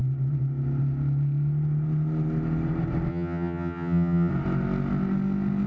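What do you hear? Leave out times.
Car engine heard from inside the cabin while lapping a circuit.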